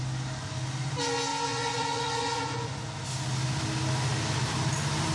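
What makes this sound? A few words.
diesel locomotive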